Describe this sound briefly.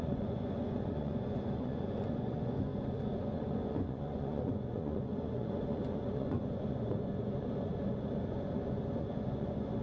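Trans-Siberian passenger train running steadily along the track, heard from inside a compartment: an even low rumble with a few faint clicks.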